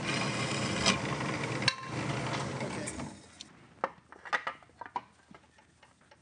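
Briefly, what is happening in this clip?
Milling machine running steadily with a low hum.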